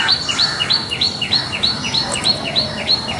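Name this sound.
bird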